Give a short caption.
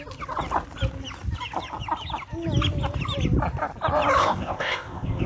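A flock of chickens clucking, with short overlapping calls coming one after another.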